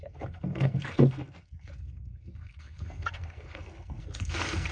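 Seawater thrown from a container onto the deck of a fibreglass fishing boat to rinse the catch, with a loud splash about four and a half seconds in, over a steady low rumble of wind and water. A short loud knock comes about a second in.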